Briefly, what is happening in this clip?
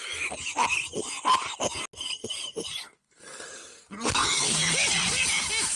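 A man coughing hard in a prolonged fit: a run of sharp coughs.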